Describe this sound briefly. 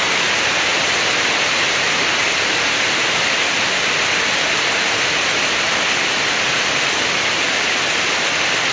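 Steady rain falling on woodland trees and a lawn, an even hiss with no let-up.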